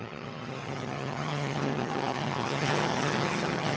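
A pack of dirt-track stock cars accelerating together on the restart, engines running and growing steadily louder as the field comes toward the microphone.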